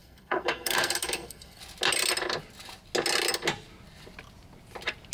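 Hand socket ratchet clicking in four short runs as bolts are run up through a tie-down bracket into a car's chassis.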